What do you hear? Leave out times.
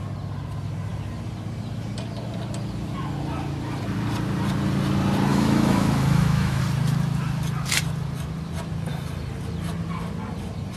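Hand tools on the nut of a jeep's steering tie rod end: scattered light metal clicks.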